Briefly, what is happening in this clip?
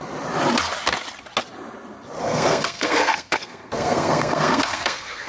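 Skateboard wheels rolling over rough asphalt in several passes. Several sharp clacks of the board come through, from tricks popped and landed at a cinder-block ledge.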